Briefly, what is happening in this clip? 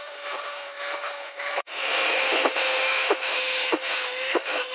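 Angle grinder with a flap disc grinding forged steel: a steady motor whine over the rough hiss of the abrasive on the metal, with scattered ticks.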